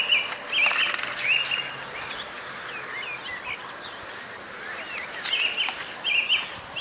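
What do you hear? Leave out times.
A songbird singing.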